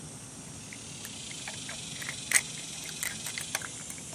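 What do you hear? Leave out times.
Scattered light plastic clicks and clacks from a toy front-loader garbage truck and its small plastic carts and yellow Curotto-Can being handled, over a steady high hiss.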